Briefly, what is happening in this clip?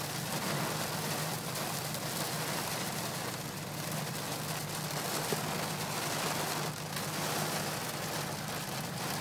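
Heavy rain beating on the windshield and fuselage of a Cessna 402, heard from inside the cockpit as a loud, steady hiss, with a low steady hum underneath.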